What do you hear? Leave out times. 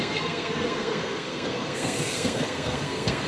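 Indian Railways passenger train running along the track, heard from the open doorway of a coach.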